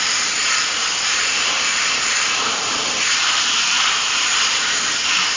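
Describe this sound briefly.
Sandblaster nozzle hissing steadily as fine Black Diamond abrasive blasts the last rust off a 1936 Ford truck hood's steel panel.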